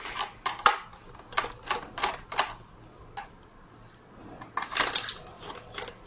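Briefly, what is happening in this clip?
Phillips screwdriver working screws in a Dyson V10 vacuum's plastic body, with the body being handled: a run of irregular small clicks and ticks.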